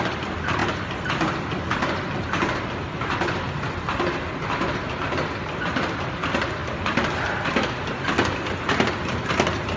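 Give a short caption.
A crash-lock-bottom folder gluer running, with cardboard box blanks feeding through its folding belts. It makes a continuous dense clatter of rapid clicks and rattles over a faint, steady high whine.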